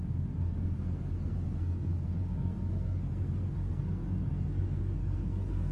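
A lobster boat's diesel engine running steadily under way, a deep even drone, with water rushing along the hull.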